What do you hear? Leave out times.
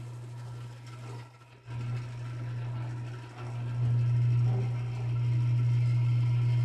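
Rotisserie motor of a 1964 Caloric Ultramatic oven humming steadily as it turns the spit rod.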